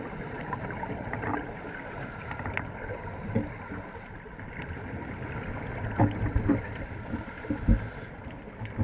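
Muffled underwater sound heard through a camera housing: scuba regulator breathing, with a hiss that comes and goes and a gurgling rush of exhaled bubbles. There are a few dull thumps, the loudest a little past the middle.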